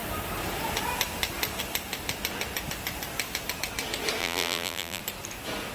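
Gravity-feed paint spray gun hissing steadily with compressed air as it sprays paint onto car bodywork. A fast, regular ticking of sharp clicks, about five a second, runs over it from about half a second in until near the end.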